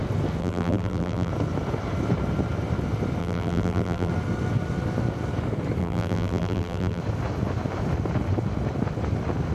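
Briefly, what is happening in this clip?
Wind rushing over the microphone of a moving motorcycle, with the engine and tyre noise running steadily beneath it.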